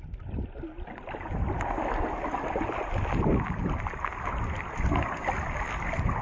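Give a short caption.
Water rushing and bubbling against a GoPro's sealed underwater housing as it moves through the water, in uneven muffled rushes and thumps.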